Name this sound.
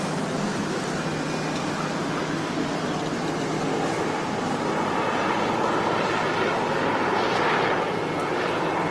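engine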